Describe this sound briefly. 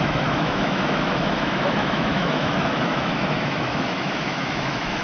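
Small rocky stream rushing over stones and little cascades: a steady, even rush of water.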